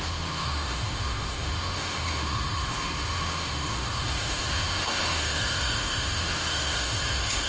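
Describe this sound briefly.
Small 12 V inflatable-boat air pump running with a steady electric buzz, feeding air into a homemade water-electrolysis rig. A few short sharp clicks come and go over it.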